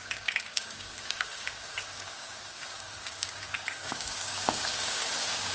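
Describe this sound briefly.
Battered kohlrabi leaves frying in hot oil in a pan.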